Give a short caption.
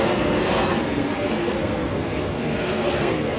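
A full field of 410 winged sprint cars racing on a half-mile dirt oval, their methanol-burning V8 engines blending into one continuous loud din. Engine notes rise and fall as the cars power down the straights and lift for the corners.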